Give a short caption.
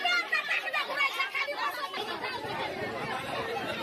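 A crowd of people talking and shouting over one another in a heated dispute. Many voices overlap, with no single speaker standing out.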